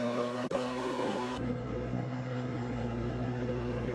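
Skid steer loader's engine running steadily at a constant pitch. About one and a half seconds in, the sound turns deeper.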